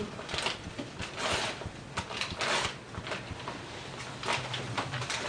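Wrapping paper crinkling and tearing on and off as a birthday present is unwrapped by hand.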